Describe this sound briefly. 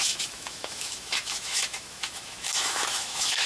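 Trading cards being handled.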